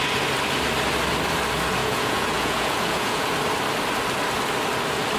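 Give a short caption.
Heavy rain pouring steadily onto the car park, roofs and cars.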